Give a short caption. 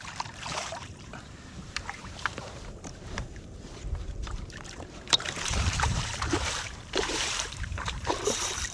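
Water and handling noise aboard a fishing kayak: water sloshing against the hull, wind rumbling on the microphone, and scattered knocks and clicks.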